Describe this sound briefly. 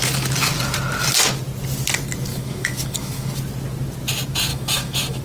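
Black Sharpie permanent marker drawing on paper as a heart outline is traced: irregular short scratchy strokes of the felt tip across the sheet, with a few sharper taps and paper sounds, over a steady low hum.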